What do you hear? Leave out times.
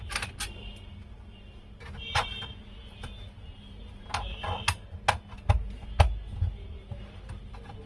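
Irregular sharp clicks, taps and scrapes of a thin metal tool and hands on a laptop's plastic bottom case.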